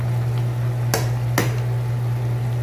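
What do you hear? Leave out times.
A pot of chicken soup boiling on a single-burner stove, its bubbling heard over a steady low hum.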